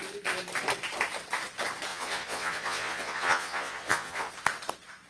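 Congregation applauding, many hands clapping together and dying away near the end.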